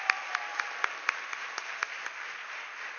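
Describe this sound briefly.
An audience applauding.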